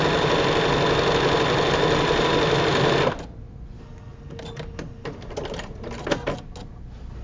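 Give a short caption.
Sewing machine set to a slow speed, stitching a straight-stitch outline around an appliqué circle. It runs in a few brief spurts.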